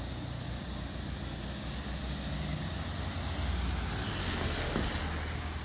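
A car drives past close by on the wet road, its tyre hiss swelling about three and a half seconds in and then fading, over a steady rush of floodwater.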